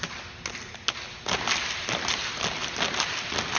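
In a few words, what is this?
step dancing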